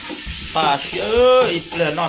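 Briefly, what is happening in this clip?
Food sizzling in a metal pot on a gas burner while it is stirred with a metal spatula, which knocks and scrapes against the pot again and again.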